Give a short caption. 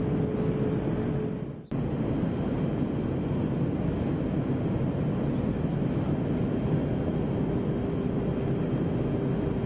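Steady in-flight cabin noise of an Airbus A319-131 with IAE V2500 engines: an even, low rush of engines and airflow, with a faint steady hum that comes and goes.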